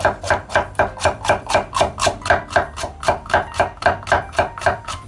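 Kitchen knife slicing a red bell pepper on a wooden cutting board, the blade knocking against the board in a steady rhythm of about four cuts a second.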